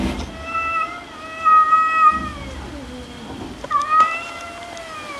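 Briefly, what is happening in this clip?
Cats yowling during a standoff.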